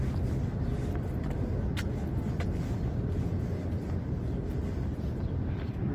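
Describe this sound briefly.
Outdoor city street ambience: a steady low rumble of road traffic, with scattered short clicks and brief high chirps over it.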